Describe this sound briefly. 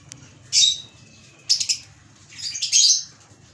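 Caged lovebirds giving short, shrill calls, about a dozen in irregular bursts.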